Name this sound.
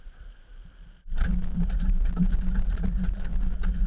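boat engine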